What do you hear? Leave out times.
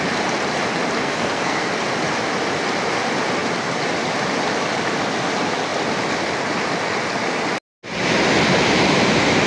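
Fast mountain river rushing over rocks and shallow rapids, a steady sound of running water.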